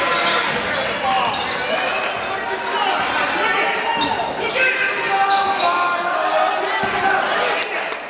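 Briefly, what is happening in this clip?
Basketball game in a gym: players and spectators calling out over one another, with a basketball bouncing on the hardwood floor.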